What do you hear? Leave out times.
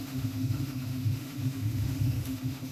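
STōN-3D high-speed 3D printer running a polycarbonate-carbon-fibre print with its part-cooling fan switched off, so what is heard is the pretty quiet, steady low hum of its motion system, pulsing slightly as the print head darts about.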